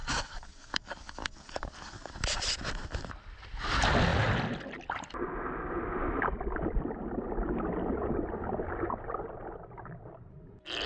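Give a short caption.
Water splashing and knocking against a handheld action camera as it goes into the surf.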